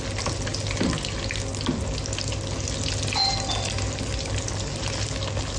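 Battered fish pakoras deep-frying in hot oil in a wok: a steady sizzle with scattered crackles as a wooden spatula turns them. A brief high tone sounds about halfway through.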